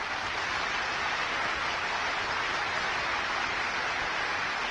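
Large audience of delegates applauding steadily, the sound of many hands clapping at once.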